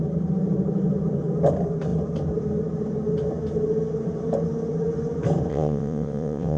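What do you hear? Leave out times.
Narrow-gauge electric tram running along the track: a steady rumble and motor hum, with short clicks and knocks from the wheels on the rails coming at irregular intervals.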